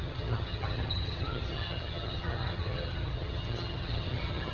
Walking in the alley, Traffic Sound, Small towns